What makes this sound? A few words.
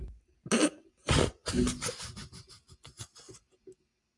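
laughter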